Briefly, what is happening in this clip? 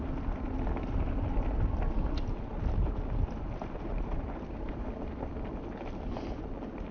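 Wind rushing over the microphone and steady tyre noise from an e-bike riding along a trail.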